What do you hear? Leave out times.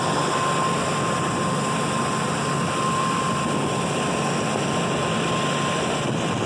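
Motorboat running at speed: a steady engine drone under rushing wind and churning spray, with a thin steady high whine throughout.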